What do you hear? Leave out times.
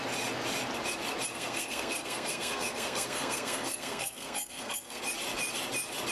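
Metal lathe cutting a recess inside a cast-iron pillow-block bearing housing with a small internal boring tool: a steady scraping cut with a high whine.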